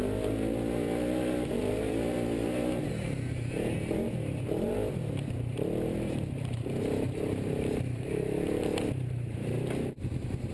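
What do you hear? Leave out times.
Turbocharged Polaris RZR side-by-side engine under way.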